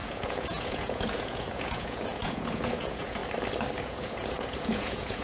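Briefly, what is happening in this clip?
Zucchini slices frying in shallow oil in a stainless steel pan: a steady sizzle, with a few sharp clicks of metal tongs against the pan as the slices are turned.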